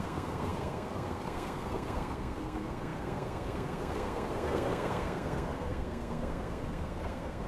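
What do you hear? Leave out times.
Breaking waves and water rushing along the hull of a 30-foot sailing yacht under way in rough, steep seas, with wind buffeting the microphone.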